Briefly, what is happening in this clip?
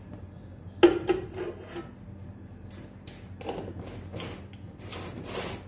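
A metal slotted spoon and cookware knocking against an aluminium cooking pot.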